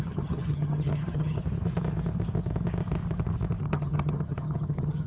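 Distant roar of the SpaceX Super Heavy booster's 33 Raptor engines during ascent, heard from about 6 miles away: a steady deep rumble with rapid, irregular crackling.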